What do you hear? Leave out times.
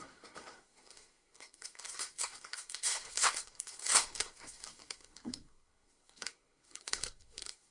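Plastic wrapping and foil trading-card pack wrappers crinkling and rustling in irregular bursts as a new box of cards is opened and its packs are handled.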